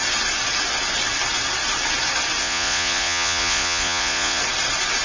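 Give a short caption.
Heavy rain falling steadily: a dense, even hiss of drops with no let-up.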